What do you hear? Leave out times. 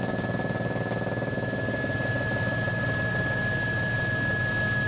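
Helicopter in flight heard from inside the cabin: a steady, loud engine and rotor noise with a constant high whine over it.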